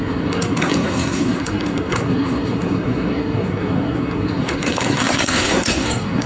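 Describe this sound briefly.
Whisk beating egg in a bowl.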